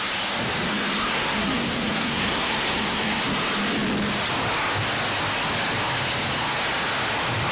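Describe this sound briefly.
High-pressure water jet from a 20-horsepower pressure washer rated 3,600 PSI at 8 gallons per minute, blasting a truck's tires and frame.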